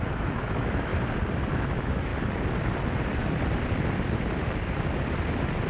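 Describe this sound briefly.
A car driving steadily along a gravel road: a constant low rumble of tyres on gravel mixed with wind noise on the microphone.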